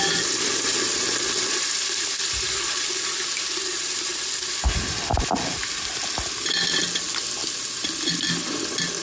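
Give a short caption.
Aloo matar (potato and pea curry) sizzling in a pan while it is stirred.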